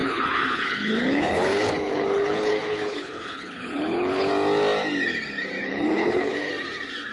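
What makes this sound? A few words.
car engine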